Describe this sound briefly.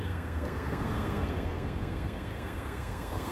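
Busy street ambience: motor traffic running past steadily, with people's voices in the background.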